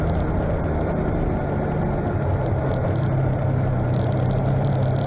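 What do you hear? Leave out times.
1959 Daimler Ferret armoured scout car's Rolls-Royce six-cylinder petrol engine running at low road speed, heard from on board.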